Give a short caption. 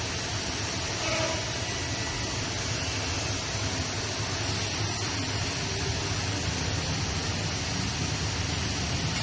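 Masterwood Project 416L CNC machining center running: a loud, steady rushing machine noise.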